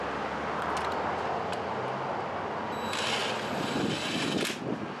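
A steady fan-like whir with a faint low hum, under a few light clicks as a spark plug socket and extension are handled in the plug well. A short loud rush of noise comes near the end, then the sound cuts off abruptly.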